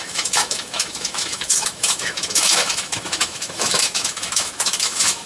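Foil wrapper of a baseball card pack crinkling and rustling as it is torn open by hand: a series of short crackles, the loudest about two and a half seconds in.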